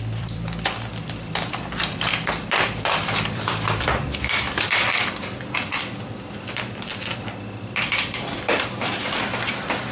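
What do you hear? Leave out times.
A DeWalt angle grinder with a wire cup brush scours rust off a steel bumper mount. It runs loud, eases off briefly, runs again.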